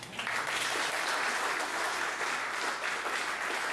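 Audience applauding, many people clapping together. It starts suddenly and keeps up steadily.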